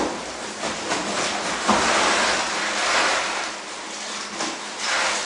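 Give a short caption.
A 20-pound bag of ice being emptied into a bathtub of cold water: irregular rustling, clattering and splashing that swells and fades, with a few sharp knocks.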